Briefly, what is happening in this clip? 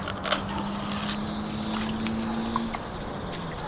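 A bird calling.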